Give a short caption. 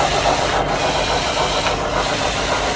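Electric motors and linear-actuator gearing of a motorised LEGO Technic 8043 excavator whirring as the boom, arm and bucket move and scoop through dry beans.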